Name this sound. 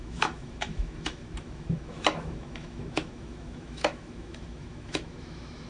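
clicks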